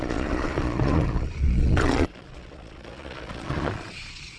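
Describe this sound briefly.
Mountain bike riding down a dirt trail.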